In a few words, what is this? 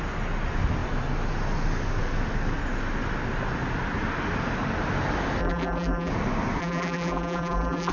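traffic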